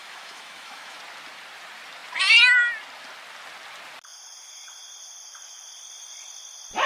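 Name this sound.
kitten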